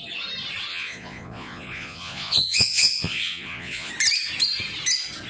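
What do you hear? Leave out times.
Rosy-faced lovebirds chirping and squawking.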